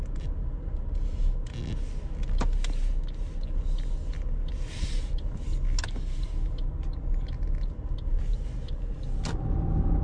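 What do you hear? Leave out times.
A car driving, with steady engine and road rumble and a few light clicks and rattles.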